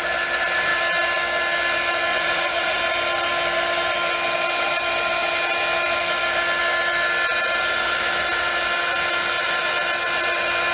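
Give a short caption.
Heat gun running steadily, blowing hot air to push alcohol ink across the wet epoxy on a tumbler: an even rush of air with a steady whine over it.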